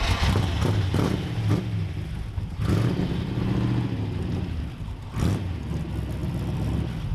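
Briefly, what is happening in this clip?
V8 engine of a Frogeye Austin-Healey Sprite running as the car is driven slowly, its revs rising and falling, with a few sharp knocks along the way.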